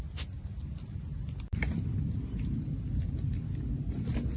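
Outdoor field ambience: a steady low rumble with a faint, continuous high insect trill and a few light clicks. The low rumble jumps abruptly louder about one and a half seconds in.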